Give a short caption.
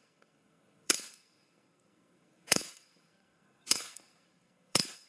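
Pistol with a suppressor firing subsonic rounds.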